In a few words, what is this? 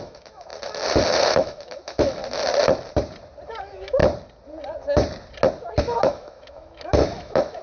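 fireworks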